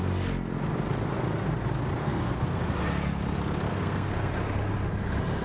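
Street traffic: motorbikes and cars passing with their engines running, a steady mixed hum of traffic.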